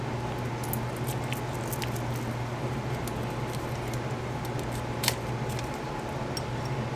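Light, scattered clicks and taps of small metal engine parts being handled while pistons are fitted, with one sharper click about five seconds in, over a steady low hum.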